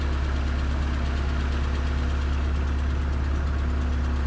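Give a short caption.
John Deere 310SE backhoe's four-cylinder diesel engine running steadily while the backhoe arm lifts a cedar log.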